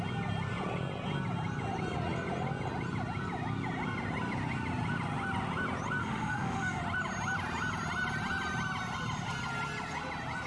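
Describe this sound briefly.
Several emergency-vehicle sirens wailing together, their pitches rising and falling out of step.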